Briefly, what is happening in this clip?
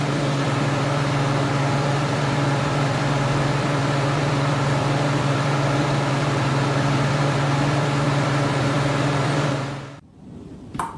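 Small floor circulator fan running.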